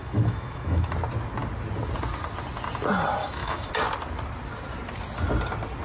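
Scattered light knocks and clunks from hands working a transmission and its shift linkage loose on a floor jack under a car, with one sharp click about three and a half seconds in.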